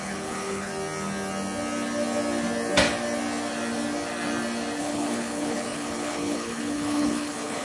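Bravura cordless electric pet clippers running with a steady hum, its pitch wavering a little as the blade works through a Persian cat's matted coat. There is a single sharp click about two and a half seconds in.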